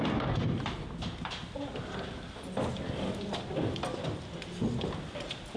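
Footsteps climbing wooden stairs, with irregular knocks and thuds and some clatter.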